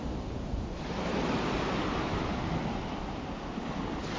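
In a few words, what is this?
sea waves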